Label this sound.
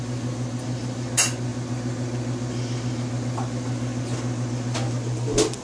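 microwave oven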